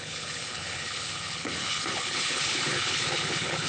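Onion-and-spice masala frying in hot oil in a pot, sizzling and hissing as a little water is poured in. The hiss is steady, with a single sharp click a little before halfway, after which it grows slightly louder.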